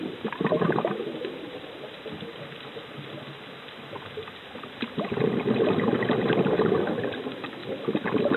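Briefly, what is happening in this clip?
Scuba diver's exhaled air bubbling out of the regulator, heard underwater.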